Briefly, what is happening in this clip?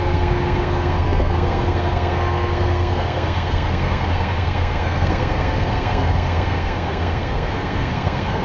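Steady running noise of an AC double-decker express train at speed, heard from aboard.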